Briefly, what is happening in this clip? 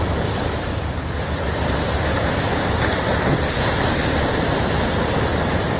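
Steady rushing wash of a moving boat's bow wave along the hull, with wind buffeting the microphone.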